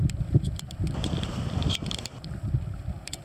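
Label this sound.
wind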